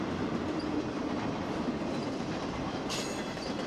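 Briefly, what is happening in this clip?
A BNSF diesel locomotive passes close by.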